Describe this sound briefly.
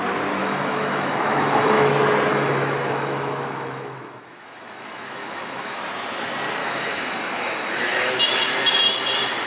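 Car engines at low speed on a city street.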